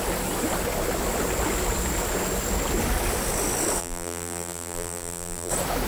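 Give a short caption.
Crickets singing.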